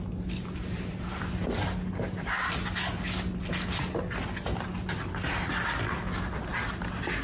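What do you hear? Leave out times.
A puppy stirring and getting up in a playpen lined with cardboard.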